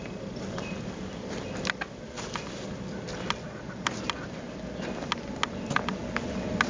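Footsteps of high-heeled boots walking over leaf-strewn dirt: short, sharp clicks at irregular intervals, more frequent from about one and a half seconds in, over a steady low hum.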